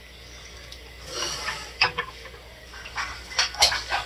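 Plastic action figure being handled and stood up on a wooden tabletop: a faint rubbing about a second in, then a few light clicks and taps as it is set down and its stiff joints adjusted.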